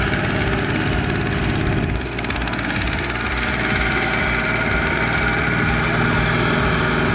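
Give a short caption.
A two-wheel walking tractor's single-cylinder diesel engine running steadily.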